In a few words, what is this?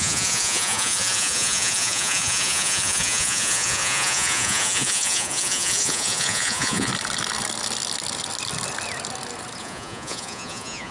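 grazing cow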